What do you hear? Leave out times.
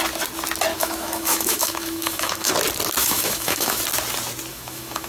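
Snack wrappers being crinkled and torn open by hand, a run of irregular rustles and small clicks.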